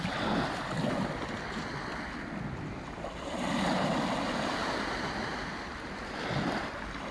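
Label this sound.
sea waves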